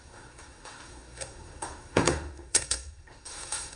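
Small clicks and knocks of metal hardware and a metal gantry plate being handled on a tabletop during assembly, with a heavier knock a little past halfway and two sharp clicks soon after.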